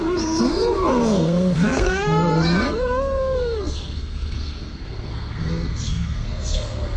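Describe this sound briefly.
Stray cats meowing.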